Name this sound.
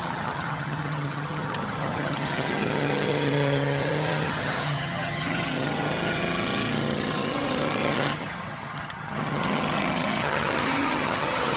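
car engine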